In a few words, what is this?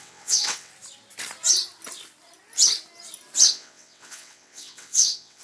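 footsteps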